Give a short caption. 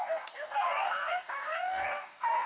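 A pack of bluetick coonhounds baying together, many overlapping calls at once: the hounds giving mouth as they run a scent trail.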